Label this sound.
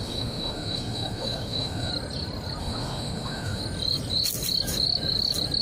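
insect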